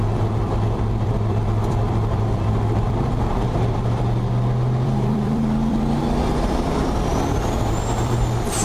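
Turbocharged Ford 302 V8 in a Ranger pickup, heard from inside the cab, running steadily and then pulling harder from about three and a half seconds in, its note climbing. A thin high whistle rises along with it over the last few seconds, and a brief burst of hiss comes near the end.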